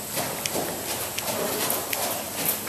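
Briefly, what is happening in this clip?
Hoofbeats of a ridden Thoroughbred gelding on the dirt footing of an indoor arena, growing louder as the horse comes closer.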